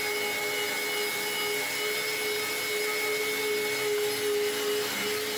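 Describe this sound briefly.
A few sharp knocks.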